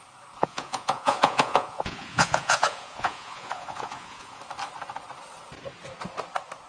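Quick runs of light knocks and clicks from a hammer and chisel picking termite-rotted wood out of the bottom of a wooden door, with crumbling pieces breaking away. The taps come thickest about half a second in, then thin out to scattered clicks.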